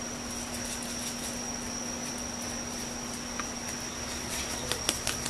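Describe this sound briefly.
Electric circulator fan running with a steady hum and a thin high whine, broken by short bursts of rapid ticking and rattling from a bird feather poked into the spinning blades.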